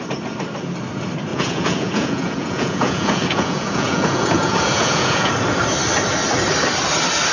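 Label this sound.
steam locomotive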